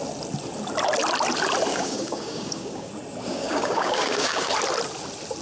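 A person wading waist-deep through water, the body pushing through it in two long sloshing swishes, the first about half a second in and the second about three and a half seconds in.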